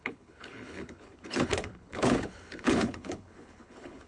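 An old door with a sliding bolt being handled: a series of scraping, creaking sounds, then a sharp click near the end.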